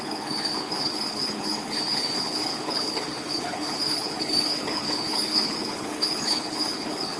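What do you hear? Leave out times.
Caterpillar crawler bulldozer working gravel: a continuous high-pitched metallic squeal from its steel tracks and running gear over the steady running of its diesel engine.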